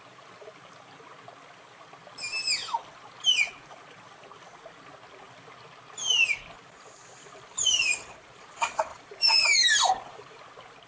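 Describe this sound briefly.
Tapir calling: shrill, high-pitched whistling squeals, each gliding steeply down in pitch, in short bouts of several calls.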